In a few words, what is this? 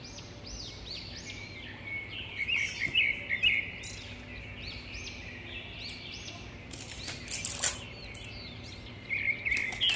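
cellophane wrap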